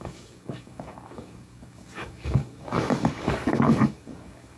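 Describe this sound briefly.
Knocks, thunks and rustling as ice hockey skates worn on the feet are shifted and moved about.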